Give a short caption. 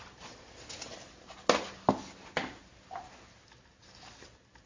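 Intermittent handling noises: scattered clicks, knocks and clatter as a plastic CRT projector assembly and a glass jar are moved and set down on a hard floor.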